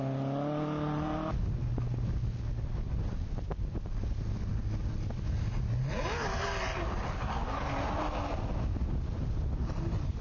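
A rally car's engine coming down a gravel stage, its note falling as it slows, cut off about one and a half seconds in. Then a car's engine running at a distance under wind rumbling on the microphone, with a hissier spell in the middle.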